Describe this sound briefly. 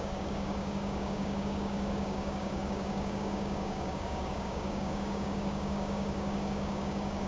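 The train's power-car diesel generator running steadily: a loud, even drone with a constant hum.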